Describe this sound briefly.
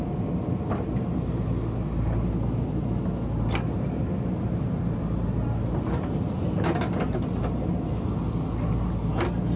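JCB backhoe loader's diesel engine running steadily while its bucket digs into rocky soil.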